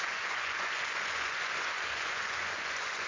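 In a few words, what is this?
audience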